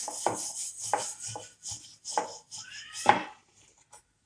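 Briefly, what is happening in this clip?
Wooden rolling pin rolling back and forth over paratha dough on a wooden rolling board: uneven rubbing strokes with short pauses and a few sharp wooden knocks.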